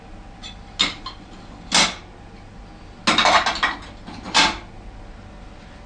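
Ceramic plates and dishes clattering as they are loaded into a dishwasher's racks: four separate clinks and knocks, one of them a short rattling run.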